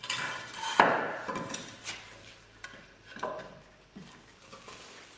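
Wooden log furniture pieces knocking and scraping together as a leg and cross rail are handled and their tenons are started into the mortises: several separate knocks, the loudest about half a second in.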